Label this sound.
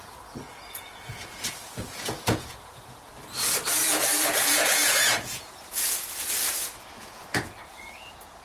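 cordless drill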